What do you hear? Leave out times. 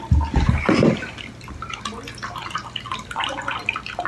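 Water splashing and dripping in irregular bursts as a Baby Alive doll is rinsed of soap by hand.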